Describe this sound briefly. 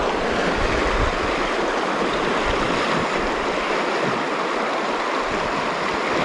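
Shallow, riffled Bighorn River current rushing steadily around the wading angler.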